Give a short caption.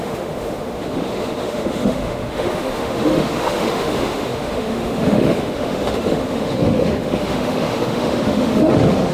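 Quad Mercury Racing 400 outboard engines on a Nor-Tech center console running at speed.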